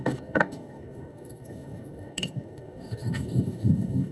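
A few light clicks and taps, then from about three seconds in a steel chisel is rubbed back and forth on a wet 12,000-grit sharpening stone, making a soft, rhythmic scraping.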